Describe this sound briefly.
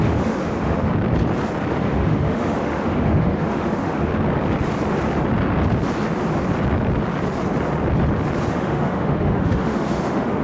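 Steady loud rush of wind over the microphone on a Haines Hunter 520 Prowler running fast offshore.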